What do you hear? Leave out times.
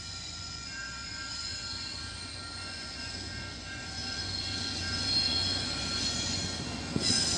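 Diesel-electric freight locomotives approaching and passing close by, their engine throb growing steadily louder.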